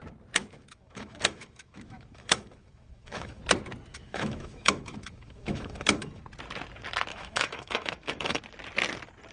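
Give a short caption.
Hand staple gun firing staples through plastic sheeting into a wooden frame.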